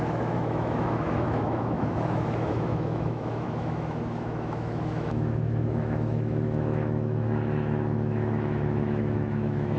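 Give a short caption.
Boat engines running fast on open water, among them the outboard motors of small open skiffs and the engine of a larger fishing boat.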